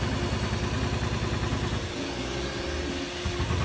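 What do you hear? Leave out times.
Richpeace automatic perforation and sewing machine running, its needle head stroking in a rapid even rhythm over a steady hum.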